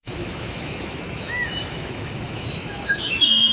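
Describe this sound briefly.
Birds chirping and whistling in short calls over a steady outdoor background hiss.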